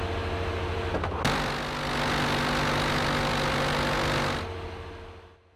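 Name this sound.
rotary cannon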